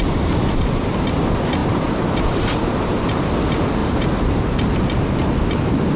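Ocean surf breaking and washing up a sandy beach: a steady rush of water, with wind rumbling on the microphone and scattered faint clicks throughout.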